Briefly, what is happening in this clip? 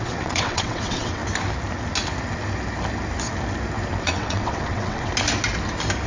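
Metal slotted turner clinking against a stainless steel pot as orange slices are lifted out of syrup: scattered light clinks.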